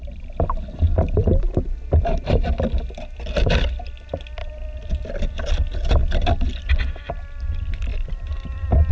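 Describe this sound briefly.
Diver's breathing regulator heard underwater: three long loud bursts of exhaled bubbles, with quieter clicks and knocks between them.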